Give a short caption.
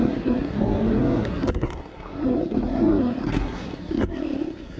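Dirt bike engine heard on board, running hard under throttle along a rough trail.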